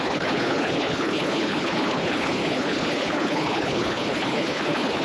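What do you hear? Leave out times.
Water of a small stream running steadily, a constant loud sound of running water close by.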